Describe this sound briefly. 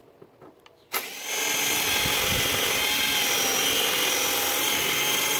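Cordless drill running steadily as it bores out an old stud in a plastic kayak hull to make room for a well nut.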